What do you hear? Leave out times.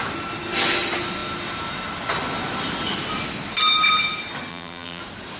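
Bundled galvanized steel pipes clanking as they are pushed into a shipping container off an overhead crane: a few metallic knocks.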